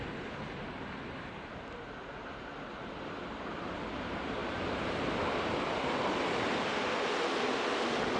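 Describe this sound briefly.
KTX high-speed train passing through a station at speed, a loud rush of wheel and air noise with clickety-clack over the rail joints.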